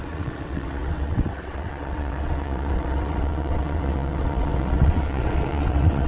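A Volkswagen Crafter's diesel engine idling steadily, with two brief thumps about four and a half and five and a half seconds in.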